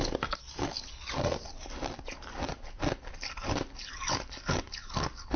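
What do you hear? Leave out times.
Thin sheets of ice being bitten and chewed: a dense, unbroken run of sharp crunches and crackles.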